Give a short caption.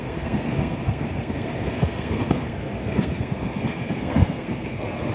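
Passenger train running at speed, heard from aboard a coach.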